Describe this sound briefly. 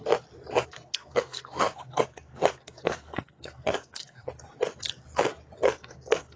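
Close-miked chewing of crunchy food.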